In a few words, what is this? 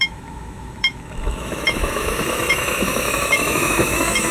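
crossing signal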